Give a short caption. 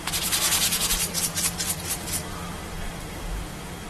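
Sanding sponge rubbed quickly back and forth over a small plastic model-kit engine part. The strokes come in two spells.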